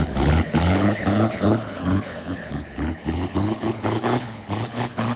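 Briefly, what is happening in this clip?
Off-road 4x4's diesel engine revving hard under load through a mud pit.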